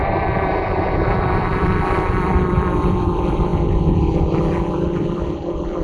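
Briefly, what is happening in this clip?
Electric motors and propellers of a small remote-controlled aircraft whining steadily, picked up by the onboard camera's microphone, with wind buffeting the microphone.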